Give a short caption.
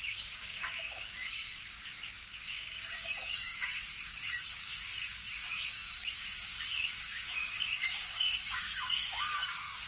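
Outdoor dusk chorus: a steady high insect trill with many short, irregular chirps over it, and the trickle of water from the elephant-head wall fountain's spouts.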